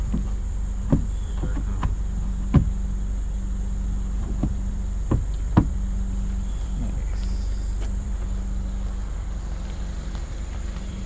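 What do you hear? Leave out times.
Scattered clicks and knocks of a 2024 Hyundai Kona's interior and trim being handled.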